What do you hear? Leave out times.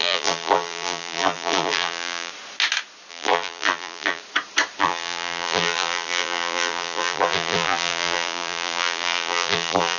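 Irregular clicks, knocks and rubbing of a screwdriver and hands working on the plastic underside of a Vorwerk VR100 robot vacuum as it is taken apart.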